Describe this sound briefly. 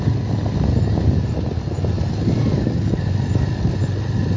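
A motor vehicle's engine running steadily close by, with a constant low rumble, and a few short rising-and-falling shouts or calls scattered through.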